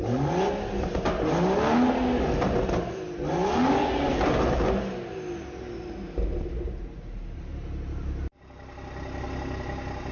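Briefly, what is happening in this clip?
BMW M140i's turbocharged 3.0-litre straight-six revved in repeated quick blips while stationary, its pitch rising and falling with each one.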